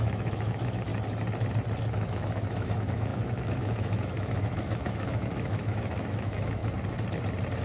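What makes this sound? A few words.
car engine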